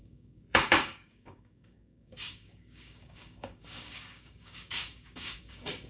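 A plate set down on a glass tabletop with a sharp double knock, followed by several lighter knocks and clatters as a plastic food container is put down and handled beside it.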